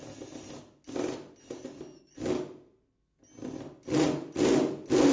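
DeWalt cordless drill/driver driving a screw into particleboard in short trigger bursts: one run of about a second, three shorter bursts, a brief pause, then five quick bursts, louder.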